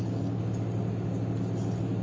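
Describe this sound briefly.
Glassware clinking now and then as a glass Nessler cylinder is handled.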